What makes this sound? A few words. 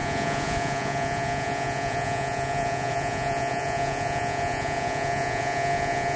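vacuum pump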